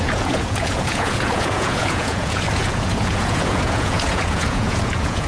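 Sea waves breaking and washing up a beach, with water splashing as a wild boar wades out of the surf onto the sand.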